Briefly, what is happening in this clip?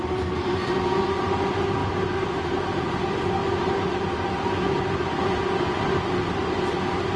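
Lynx Blue Line light-rail car running at speed, heard from inside the car: a steady rumble of wheels on rail under a motor whine.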